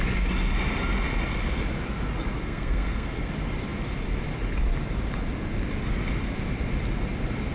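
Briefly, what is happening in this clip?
Wind buffeting the microphone of a head-mounted camera on a moving bicycle, a steady low rumble with faint street noise under it.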